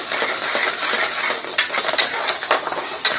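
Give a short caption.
Metal spoon scraping and clinking against a metal pan while stirring thick lentil curry: an irregular run of strokes with a few short pauses.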